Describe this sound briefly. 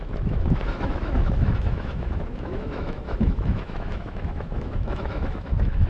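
Wind buffeting the microphone of a camera carried by a running person.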